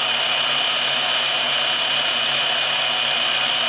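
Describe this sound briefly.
Bauer portable band saw, mounted upright in a stand, running and cutting flat steel bar stock to shape canoe-rack hooks: a steady motor-and-blade whine with a high ringing tone.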